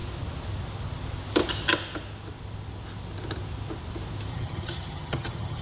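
A few short metal clicks and ticks from a hand wrench on an extension as it tightens the muffler's rear mounting bolt, a small cluster about one and a half seconds in and single ticks after, over a steady low hum.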